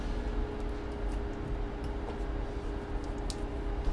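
A few faint ticks of trading cards and paper inserts being handled, over a steady background hum.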